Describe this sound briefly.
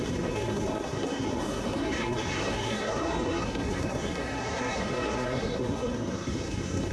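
Multi-tone air horn of the lead locomotive, EMD GP38-2 FURX 5554, sounding the long, long, short, long grade-crossing signal.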